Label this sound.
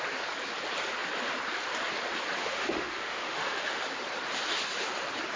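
river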